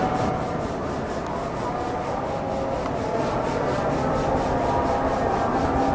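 Distant KAI KT-1 Woongbi turboprop trainer in flight heard from the ground: a steady rushing drone with a faint whine running through it and a fast, even pulsing in the hiss.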